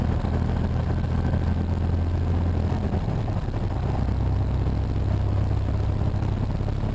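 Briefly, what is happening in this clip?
Semi truck's diesel engine droning steadily at highway speed, heard from inside the cab, with road noise beneath it. The engine note shifts slightly in pitch now and then.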